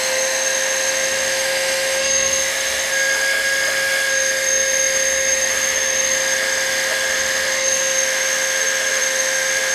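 Electric random-orbit sander running against a car's fender panel, heard faintly as a steady high hum that comes up to pitch in the first moment.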